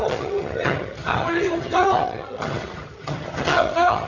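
Boxing gloves landing punches during sparring: a few sharp smacks spread over the seconds, with voices talking alongside.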